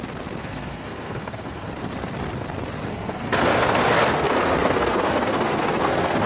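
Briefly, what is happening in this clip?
Steady rushing noise of a helicopter's engine and rotor, heard from aboard, with a faint steady whine.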